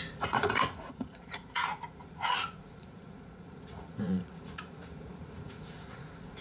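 Clinking and clattering of a bowl and chopsticks being handled for eating, with a run of sharp clinks in the first three seconds and one more click around five seconds in. A brief voice sound comes about four seconds in.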